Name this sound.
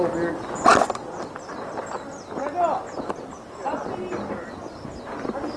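airsoft gun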